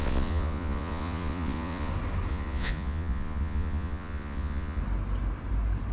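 Low, uneven outdoor rumble with a hiss above it, and one sharp click about three seconds in.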